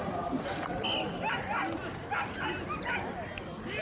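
Greyhounds yelping and whining in a string of short high calls, over distant voices of people.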